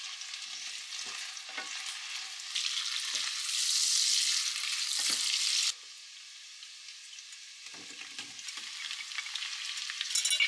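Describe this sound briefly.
Food sizzling in a hot frying pan while it is stirred, the utensil tapping and scraping against the pan.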